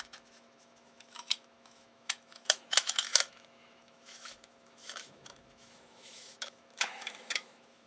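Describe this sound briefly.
Irregular clicks, clinks and short scrapes of metal shotgun parts being handled: an ATI Talon forend slid along a Remington 870's magazine tube, and its forend nut picked up and fitted to the tube's end.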